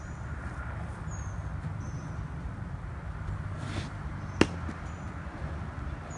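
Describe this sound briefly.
Baseballs smacking into leather gloves during a bullpen session.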